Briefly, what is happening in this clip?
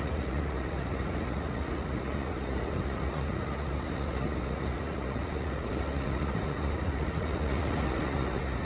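Steady rumble and rail noise inside a passenger train coach running at speed.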